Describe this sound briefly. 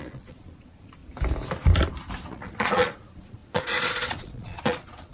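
Handling noises of a plastic boombox cabinet and parts being moved about on a table: a few scattered light clicks and knocks.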